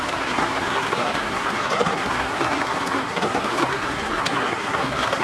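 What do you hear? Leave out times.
Steady rain falling: an even hiss with faint drop ticks scattered through it.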